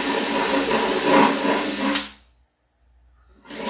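Cordless drill running and boring into a plastic drum lid, widening a hole, with a steady high motor whine. It runs for about two and a half seconds, stops, and starts again near the end.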